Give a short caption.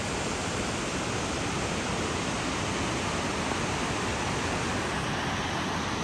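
Steady rushing of the Tallulah River's rapids in the gorge below, an even unbroken noise.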